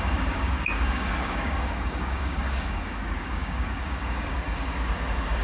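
A handheld Geiger counter gives a single short, high beep about a second in, over a steady low rumble of background noise.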